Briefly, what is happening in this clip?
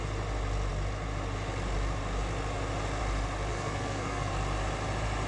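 Farm tractor engine running steadily as the tractor pushes soil with its front blade.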